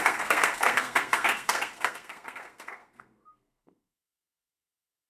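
Audience applauding, many hands clapping, thinning and dying away about three to four seconds in.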